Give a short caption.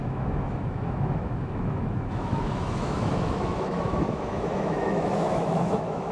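Vienna U2 metro train running.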